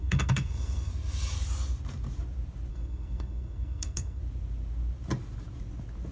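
Computer keyboard being typed on: scattered key clicks and a few sharper single clicks, over a low steady hum.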